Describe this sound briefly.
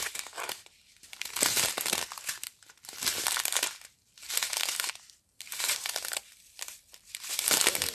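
Small clear plastic bags of round diamond-painting drills crinkling as they are handled one after another. The rustles come again and again with short pauses between them.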